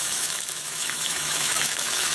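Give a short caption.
Masala-marinated prawns shallow-frying in hot oil in a pan, a steady sizzle.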